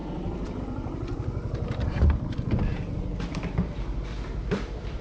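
A motor engine running steadily nearby, with a few short clicks and knocks over it from about two seconds in as a door handle is worked and the door is opened.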